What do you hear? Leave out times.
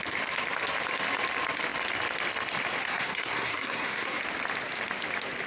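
Audience applauding a marching band's performance in a large stadium.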